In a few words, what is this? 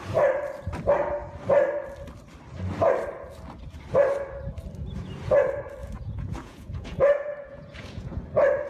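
dog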